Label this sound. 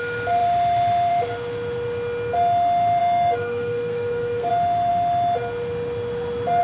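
crossing alarm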